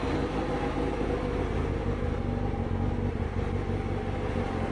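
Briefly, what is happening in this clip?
Kawasaki ZX-6R 636 inline-four engine idling steadily.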